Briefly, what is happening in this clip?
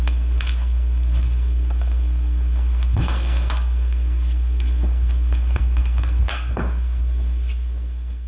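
Hard plastic clicks and knocks as a laptop's bottom access cover is handled and snapped into place.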